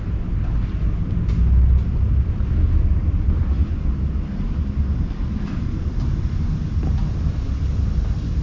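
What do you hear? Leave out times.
Steady low rumble of a paint spray booth's ventilation.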